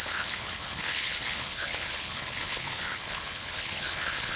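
Garden hose spray nozzle hissing steadily as a jet of cold water rinses the cleaner off a car's alloy wheel and tyre.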